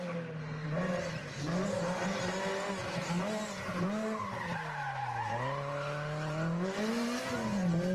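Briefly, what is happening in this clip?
BMW 318is E36 rally car's four-cylinder engine revving hard, its pitch climbing and dropping with the gear changes, heavy with low rumble as heard inside the cabin.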